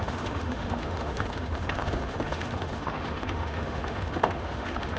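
Soy-braised pork backbone stew bubbling at a boil in a wide pan, a steady hiss of simmering broth with a few light pops.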